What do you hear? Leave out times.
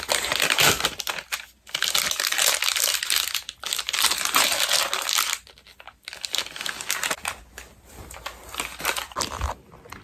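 A treat wrapper crinkling and tearing as a dog chew stick is unwrapped by hand.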